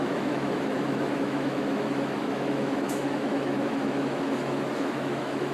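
Draft beer refrigeration equipment running: a steady electrical hum under the even rush of a fan. A single short, high tick sounds about halfway through.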